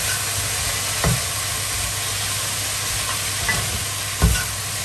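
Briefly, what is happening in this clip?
Sliced onions sizzling and frying in a nonstick (coated) pan, with a few knocks of a fork against the pan as they are turned and pulled apart.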